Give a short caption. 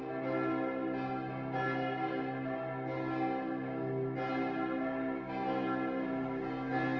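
Church bells of the Martin-Luther-Kirche ringing in a peal.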